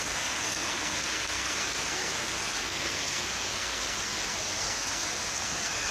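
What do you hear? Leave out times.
Steady hiss of outdoor ambience.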